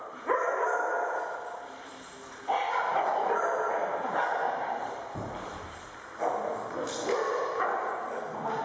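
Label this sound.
dog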